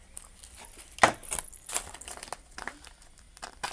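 Paper banknotes and a clear plastic cash envelope rustling and crinkling as cash is handled, with scattered small clicks and one sharp click about a second in.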